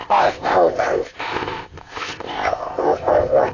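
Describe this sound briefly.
Rottweiler barking in repeated bouts, mixed with growling, with a few short pauses between bouts.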